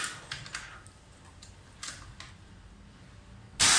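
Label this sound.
air rifle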